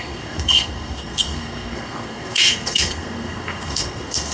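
Snow crab leg shells being cracked and snapped apart by hand: a string of sharp cracks, the loudest about two and a half seconds in with another just after it, then a few smaller snaps.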